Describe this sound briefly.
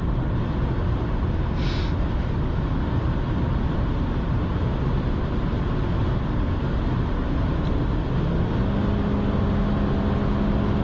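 Inside the cabin of a 2006 BMW 118i, its 2.0-litre four-cylinder petrol engine hums under heavy wind and tyre noise at high autobahn speed.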